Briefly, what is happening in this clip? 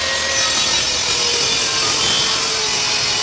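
Light handling clicks.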